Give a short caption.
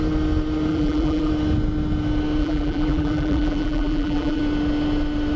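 Rieju MRT 50cc two-stroke single, with its stock exhaust derestricted, running at steady high revs while cruising, over wind noise on the microphone.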